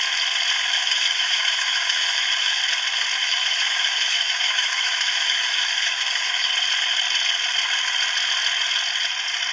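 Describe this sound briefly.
Model railway running noise: a steady, even, whirring mechanical rattle of small motors and gears.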